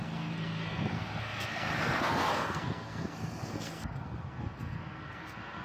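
Highway traffic passing close by: a vehicle's tyre and engine noise swells to a peak about two seconds in, then fades away. A low engine hum runs under the first second.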